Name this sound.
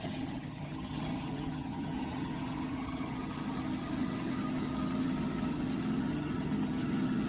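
jet ski engine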